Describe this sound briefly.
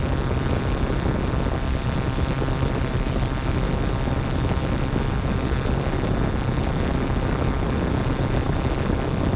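Yuneec Typhoon G drone's electric motors and propellers running steadily in flight, picked up close by the camera on the drone itself: a constant whine of several close tones over a low rumble.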